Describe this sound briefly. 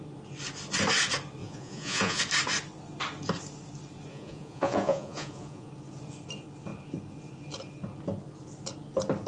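A knife slicing a green tomato into wedges: a scattering of short, irregular cuts and clicks.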